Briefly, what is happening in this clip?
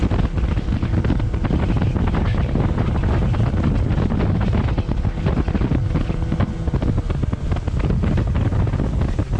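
Tiller-steered outboard motor driving a small fishing boat over waves, with wind buffeting the microphone and water rushing and slapping against the hull.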